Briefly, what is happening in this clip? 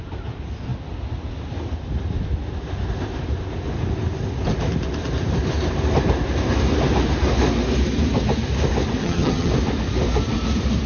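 Nankai electric commuter trains running at a station platform: first an 8300 series train, with wheels clacking over rail joints and a motor whine gliding down in pitch.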